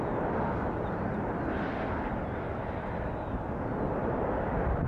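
Jet engines of an Airbus A330-300 airliner at low landing thrust as it flares over the runway: a steady, even roar heard from across the field. A brief thump comes near the end.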